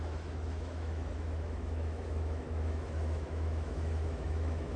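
A charter boat's engine running with a deep, steady drone that begins to throb at about two beats a second about halfway through, over a rush of water and wind.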